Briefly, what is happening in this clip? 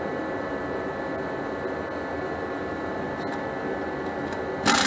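Steady machine hum in a workshop with several fixed tones.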